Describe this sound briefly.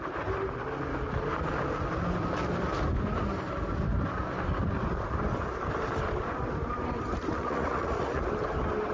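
Two-wheel-drive fat-tire e-bike's electric motors whining at a steady pitch under power, with wind buffeting the microphone.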